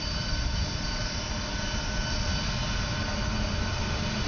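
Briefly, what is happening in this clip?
Boeing 747-400 freighter's four jet engines at takeoff power as it rolls down the runway: a loud, steady roar with several steady whining tones over it.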